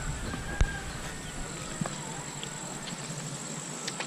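A single sharp click about a second in, with two fainter clicks around two and four seconds in, over a faint steady high-pitched hum.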